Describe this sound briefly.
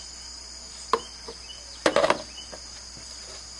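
A ratchet on long extensions backing out a 10 mm bolt: a few scattered knocks of the tool early on.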